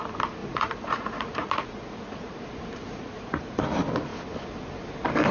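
Beads and metal toggle clasp of a beaded bracelet clicking lightly against each other as it is handled and laid down: a quick run of small clicks in the first two seconds, a single click later on, then a louder short rustle near the end.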